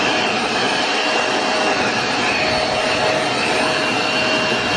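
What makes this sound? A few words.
carpet cleaner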